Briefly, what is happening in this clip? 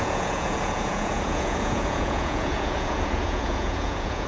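Class 166 Networker Turbo diesel multiple unit running into the station.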